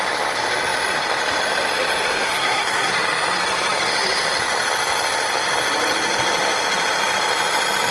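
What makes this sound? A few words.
RC truck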